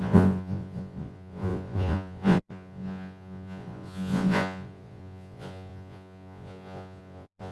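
Kitchen drawers and cupboard doors being opened and shut, several separate knocks and clatters, over a faint low steady hum.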